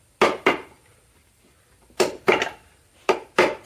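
Hammer blows on a wooden stick, knocking a piston out of a Kubota V2203 diesel engine block. Sharp knocks come in short groups, two, then three, then a quicker steady run near the end.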